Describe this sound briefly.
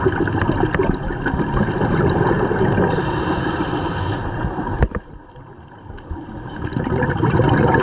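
Underwater scuba sound through a camera housing: bubbling and gurgling from a diver's regulator.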